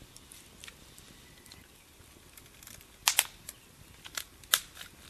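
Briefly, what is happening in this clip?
Campfire crackling: scattered sharp pops.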